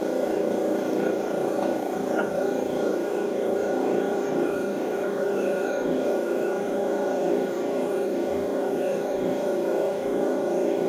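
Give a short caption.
Bostitch N75C-1 pneumatic coil nailer driving 3-inch nails into a wooden board, a quick series of sharp shots.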